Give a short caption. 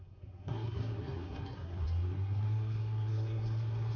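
Diesel dump truck engines running while the tipper bed is raised and a load of rock and soil is dumped.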